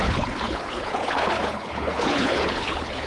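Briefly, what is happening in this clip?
River water flowing and splashing, a steady rushing with irregular gurgles.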